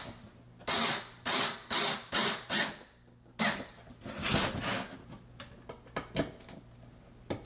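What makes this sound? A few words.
electric screwdriver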